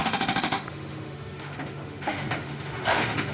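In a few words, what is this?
hydraulic breaker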